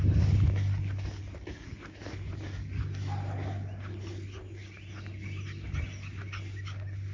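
Boston Terrier puppies scampering through grass with a brief puppy squeak about three seconds in, over a steady low hum. Low bumps come about half a second in.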